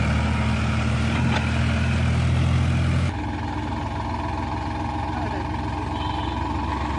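Farm tractor's diesel engine running with a loud, deep, steady note while it pulls a trailer loaded with sand. About three seconds in, the sound cuts abruptly to a quieter, steady engine run.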